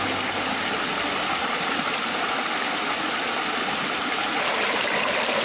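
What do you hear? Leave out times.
Rocky mountain stream rushing and splashing over boulders in small cascades: a steady, even rush of water whose level shifts a few times.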